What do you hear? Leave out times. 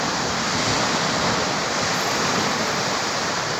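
Steady wash of sea surf breaking on the beach, with some wind.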